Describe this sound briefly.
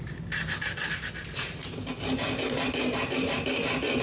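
Hand sanding of a small carved wooden lure body.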